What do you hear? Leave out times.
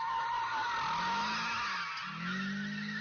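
FSO Polonez engine revving up and down over and over while its tyres squeal in long, wavering bursts as the car slides through drifts on concrete.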